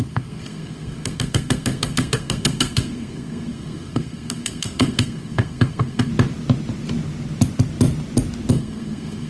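Small metal lock parts and tools clicking and tapping as a pin-tumbler lock is taken apart by hand. A quick run of light clicks about half a second in, then scattered clicks, with a few sharper single clicks near the end.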